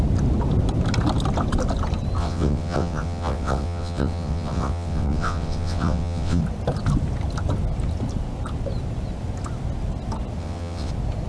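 Steady low wind-and-water rumble around a small aluminum fishing boat. Over it come many small crisp clicks and crackles as fingers work a sugar snap pea onto a jig hook.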